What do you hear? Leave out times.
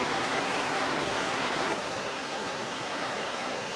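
Steady rushing of the Nahatlatch River's whitewater rapids through the forest.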